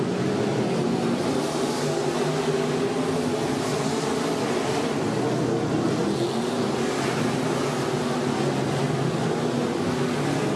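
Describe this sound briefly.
A single dirt-track modified race car's engine running at speed, its pitch rising and falling over and over with the throttle through the turns.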